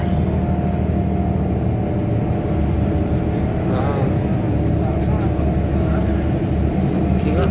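Steady low engine and road drone inside the cabin of a moving city bus, with a faint steady whine above it.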